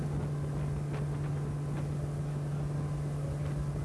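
Single 250 hp V8 outboard motor pushing an aluminium boat at about 38 mph: a steady, loud low drone over the rush of water against the hull.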